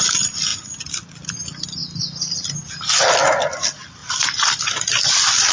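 Footsteps crunching on dry leaf litter and brushing through low undergrowth, in irregular steps, with a longer rustle about three seconds in.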